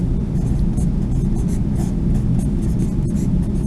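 Pen writing on lined spiral-notebook paper: a run of short, quick strokes over a low steady background hum.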